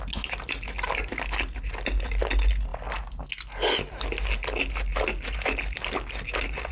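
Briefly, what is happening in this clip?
Close-miked chewing of sweet-sauced Korean fried chicken (yangnyeom chicken): a steady run of crunchy, wet mouth sounds and bites.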